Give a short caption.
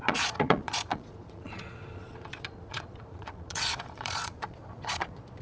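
Socket ratchet with an extension clicking in short bursts of strokes, with sharp single clicks between them, as the mounting bolts of a fuel injection control module (FICM) are tightened down.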